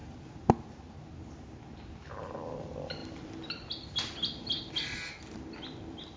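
Ducklings peeping: a string of about eight short, high peeps through the second half. There is also a single sharp click about half a second in.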